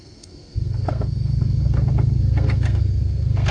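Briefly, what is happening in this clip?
Insects trill steadily, with rapid runs of chirps, over scattered clicks and knocks of motorbike parts being handled.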